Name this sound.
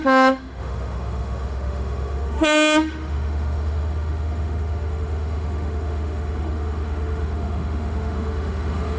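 diesel train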